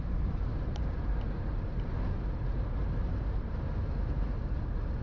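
Steady low rumble inside the cab of a motorhome driving on a motorway: engine and road noise that holds even throughout.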